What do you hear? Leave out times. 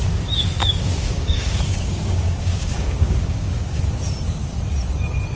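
Open rice-paddy ambience: a steady low rumble.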